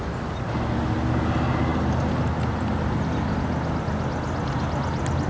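A motor vehicle's engine running steadily with a low hum, coming in about half a second in and holding over the outdoor background.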